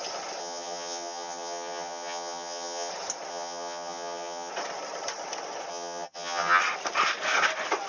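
Steady rushing noise of wind and sea wash on a fishing boat. It breaks off briefly about six seconds in, and a louder, choppier stretch of noise follows.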